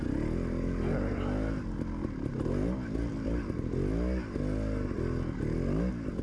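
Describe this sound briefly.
Gasgas TXT 250 two-stroke single-cylinder trials bike engine being ridden.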